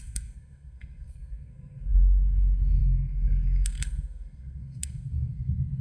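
Low rumble of a car rolling forward, heard from inside its cabin, starting about one and a half seconds in. A few sharp clicks are heard over it.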